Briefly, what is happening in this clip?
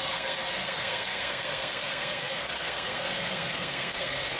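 A long rake of G scale model tipper wagons rolling past on garden railway track: a steady rolling noise of many small wheels on the rails, with faint clicking.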